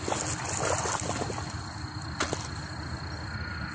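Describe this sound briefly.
Water splashing and sloshing in irregular bursts as a hooked catfish thrashes in the shallows while it is landed by hand.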